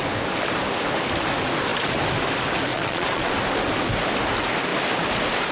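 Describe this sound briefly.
Rushing river whitewater, rising steadily in loudness as the kayak runs into a rapid.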